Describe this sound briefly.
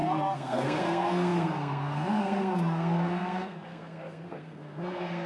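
Competition car engines revving hard on a hillclimb run. The pitch rises and drops again and again as the drivers accelerate, lift and change gear.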